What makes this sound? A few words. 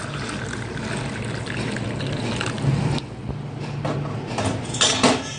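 liquid pouring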